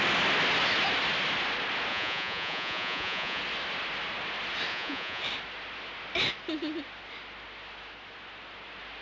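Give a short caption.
Heavy rain falling, a steady hiss.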